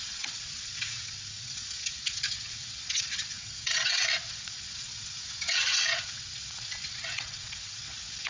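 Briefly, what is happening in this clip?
Marinated chicken sizzling on a steel mesh grill over a campfire, with sharp clicks of a metal utensil on the grate as pieces are turned.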